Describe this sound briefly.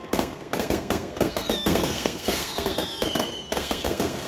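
Fireworks display: a dense, continuous run of bangs and crackling bursts, with short high whistles that fall in pitch, heard again and again.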